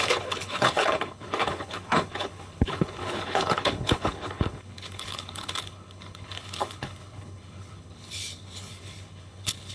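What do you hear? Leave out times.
A cardboard figure box and its packaging being opened and handled by hand: an irregular run of scraping, rubbing and rustling, with sharp clicks and knocks between, as the inner cardboard tray slides out and plastic-wrapped figure parts are unpacked.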